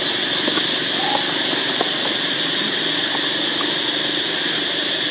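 Steady, high-pitched insect drone from an outdoor insect chorus, with two faint short chirps, one about a second in and one near the end.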